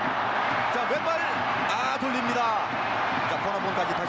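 Stadium crowd noise: the steady din of a large crowd during a football match, with individual shouts and whistles rising above it.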